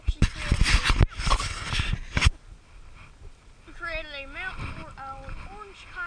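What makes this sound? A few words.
camera handling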